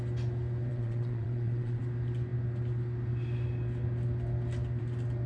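A steady low hum, unchanging throughout, with a few faint light clicks.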